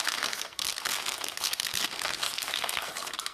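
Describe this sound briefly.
Clear plastic wrapping crinkling and crackling steadily as a graphics card is unwrapped from it by hand.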